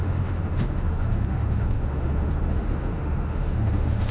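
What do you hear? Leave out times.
Steady low engine and road rumble of a car driving, heard from inside the cabin.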